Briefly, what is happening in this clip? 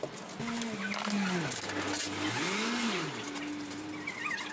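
Repeated clicks and knocks of household items being handled and moved while tidying.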